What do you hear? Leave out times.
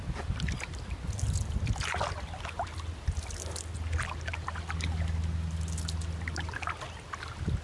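Kayak paddle dipping in calm river water.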